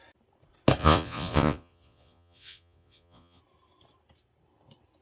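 Handling noise from stiff electrical wires and a plastic wire nut being worked at an outlet box: a loud burst of crackling and rubbing about a second in, then scattered faint clicks.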